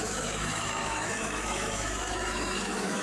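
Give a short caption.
Farm tractor's diesel engine running steadily while the tractor drives along.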